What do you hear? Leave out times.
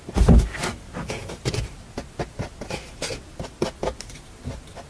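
Hand-work on craft materials: runs of quick scratching and rubbing strokes in short bursts, with a few sharp knocks.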